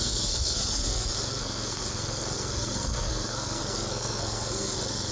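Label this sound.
insects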